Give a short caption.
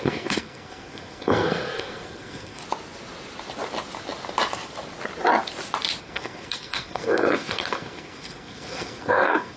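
Scarlet macaw eating seeds and nuts from a small stainless steel bowl: irregular beak crunches, clicks and knocks against the metal bowl, with a few short louder sounds spread through.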